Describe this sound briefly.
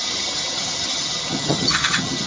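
Steady hiss of steam escaping from GWR Castle-class steam locomotive 4079 Pendennis Castle as it stands in steam.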